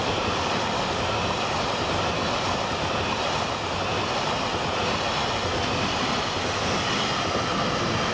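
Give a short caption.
A JR Freight DD200 diesel-electric locomotive passes at speed, hauling a long train of Koki 107 container wagons. The wheels run over the rails with a steady, loud rolling noise as wagon after wagon goes by.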